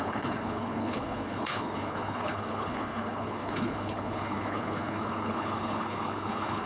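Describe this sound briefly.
Metal lathe running with its chuck spinning, while a compressed-air nozzle hisses at the bore in two bursts that start and stop sharply.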